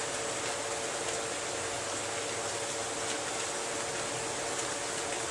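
Steady machine hum with a hiss over it, holding an even level, with two faint steady tones in it.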